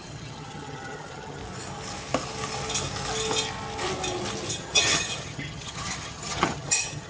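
Steel ladle stirring fried boondi into thick sugar syrup in a steel pot, with scrapes and several sharp clinks of the ladle against the pot, the loudest about four and a half and six and a half seconds in.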